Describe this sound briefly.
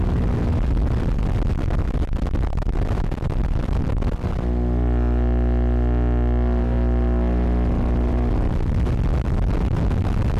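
Loud static from an analog FPV video link's audio channel.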